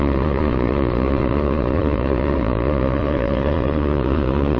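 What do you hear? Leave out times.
Belarus tractor's diesel engine running steadily, driving a wheat thresher. A steady whine sits over the low drone throughout.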